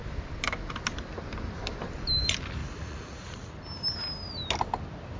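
Footsteps on a coastal path over a steady low wind rumble, with scattered light clicks. Two high, thin whistles sound around the middle, the second falling in pitch at its end, and a sharper knock comes near the end.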